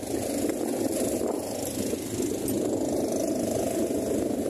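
Wind buffeting the microphone over a choppy sea: a loud, steady, rough rumble.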